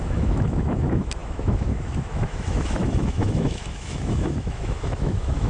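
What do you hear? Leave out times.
Wind buffeting the microphone beside open water.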